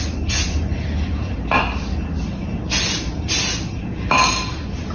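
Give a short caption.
Aerosol camouflage spray paint cans hissing in a string of short bursts, about nine quick sprays.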